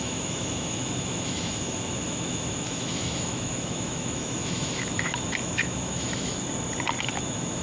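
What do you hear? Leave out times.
A steady, high-pitched chorus of night insects.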